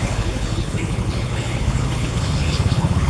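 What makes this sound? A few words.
engine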